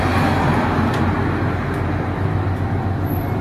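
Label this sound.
street traffic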